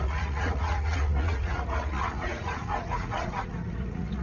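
Rhythmic scraping strokes, about three a second, from hand work at a kitchen counter; they stop shortly before the end. A low steady hum runs underneath.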